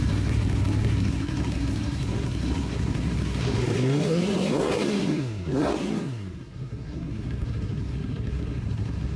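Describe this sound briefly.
Aprilia Tuono V4 1100 Factory's 1077 cc V4 engine idling steadily.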